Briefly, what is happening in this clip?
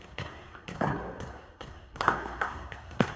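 Table tennis serves repeated one after another: the sharp tick of the bat striking the ball.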